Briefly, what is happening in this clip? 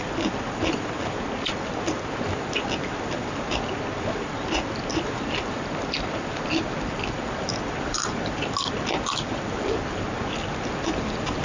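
Close-up eating sounds of people eating by hand: chewing, crunchy bites and wet mouth clicks.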